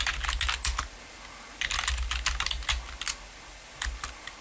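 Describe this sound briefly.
Typing on a computer keyboard: three runs of quick keystrokes with short pauses between them.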